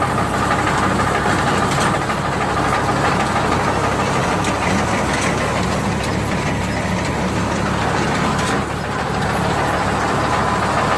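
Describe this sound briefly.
New Holland Fiat 480 tractor's three-cylinder diesel engine running steadily.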